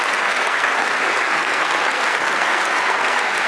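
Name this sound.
audience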